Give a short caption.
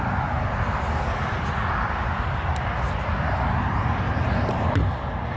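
Steady highway traffic noise.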